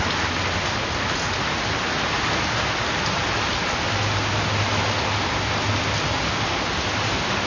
Light rain
weather, background, ambience, soundscape, background-sound, field-recording, atmos, ambient, ambiance, atmosphere, atmo, rain